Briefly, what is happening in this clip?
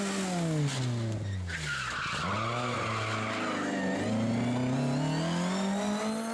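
Rally car engines revving hard, rising and falling through gear changes and braking, with tyre squeal as the cars slide through tarmac corners.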